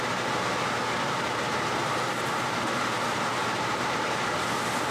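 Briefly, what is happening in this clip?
Steady, unchanging rushing background noise in a room.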